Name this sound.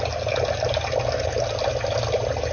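water tap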